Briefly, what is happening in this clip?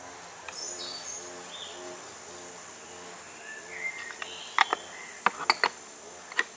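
Outdoor garden ambience: birds chirping and a steady high insect drone.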